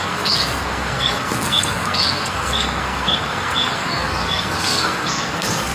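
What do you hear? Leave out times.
Small birds chirping: quick series of short, high chirps that come in bursts and trail off, over a steady outdoor background hiss.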